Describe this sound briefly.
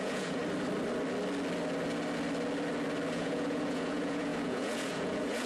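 The V8 engine of the #11 FedEx Toyota NASCAR Cup car running loud and steady at idle.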